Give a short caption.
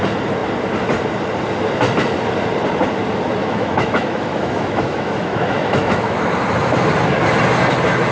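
KiHa 40 diesel railcar running on jointed track.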